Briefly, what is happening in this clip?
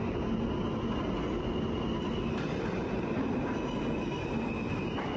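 New York City subway E train pulling into the station: a loud, steady rumble of steel wheels on the rails, with a high, steady wheel squeal above it.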